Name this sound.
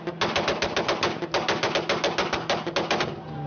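car exhaust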